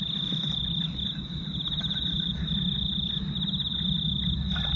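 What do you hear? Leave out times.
Crickets chirping in a steady, high-pitched pulsing trill.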